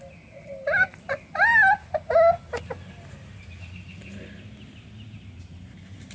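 Puppies whining and whimpering: a quick run of short, high-pitched cries from about half a second in, lasting about two seconds.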